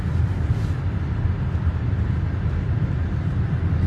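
Steady low road and tyre rumble heard inside the cabin of a 2023 Tesla Model Y Long Range rolling along at low speed, with no engine note from the electric drive.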